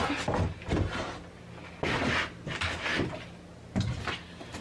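Knocks and rustles of cardboard boxes and plastic packaging being handled and set down on a desk, a handful of separate bumps with the loudest about two seconds in.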